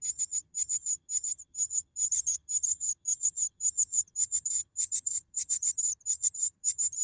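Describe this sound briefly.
Nestling birds begging with rapid, high-pitched cheeping over a steady high trill.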